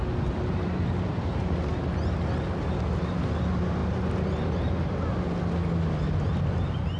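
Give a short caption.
Outdoor background with a steady low rumble, and small birds chirping.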